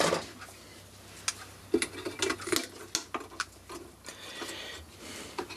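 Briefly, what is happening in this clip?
Scattered small clicks and light metallic taps and rattles of wires being handled and snipped with pliers inside a sheet-metal appliance housing.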